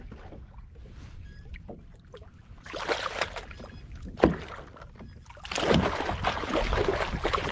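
Water splashing against a kayak's hull as a hooked fluke (summer flounder) thrashes at the surface while it is landed by hand. There is a short splash about three seconds in, then a sharp knock, then a longer, louder bout of splashing from about five seconds in.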